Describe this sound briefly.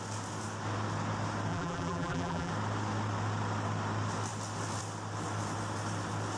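Electric arc welding on the metal frame of a hand trolley.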